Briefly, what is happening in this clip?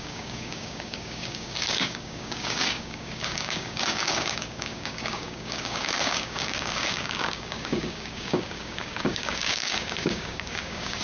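Thin clear plastic bag crinkling and rustling in irregular bursts as a cat pushes and rubs its head around inside it, drawn by the bag's leftover silvervine scent.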